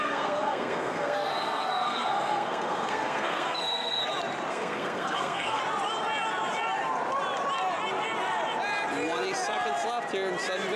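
Wrestling arena crowd shouting, many voices yelling over one another at a steady, loud level.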